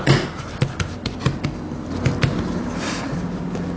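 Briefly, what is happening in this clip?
Hands patting and pressing a ball of pasta dough into shape on a countertop: a string of sharp slaps.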